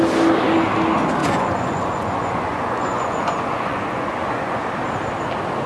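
A steady wash of road-traffic noise at the level crossing as the barriers finish rising, slowly fading. A steady hum cuts off about half a second in. There are faint high chirps of birds.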